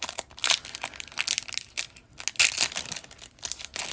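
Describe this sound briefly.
Foil hockey card pack wrapper crinkling and tearing as the pack is opened and the cards are pulled out.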